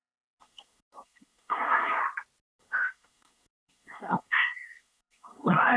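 A woman breathing hard, three short breathy exhales and sighs, out of breath after strenuous squats.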